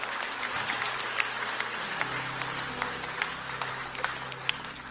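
Audience applauding, with many individual claps, dying away near the end.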